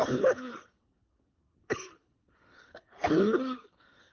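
A woman coughing in three bouts: one at the start, a short single cough about two seconds in, and a longer one at about three seconds. It is a cough she has had for three weeks and took for bronchitis.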